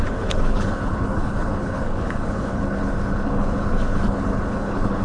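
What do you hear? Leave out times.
Mercedes-Benz Citaro Facelift city bus running, its engine and drivetrain note rising and falling in pitch several times over a steady low rumble.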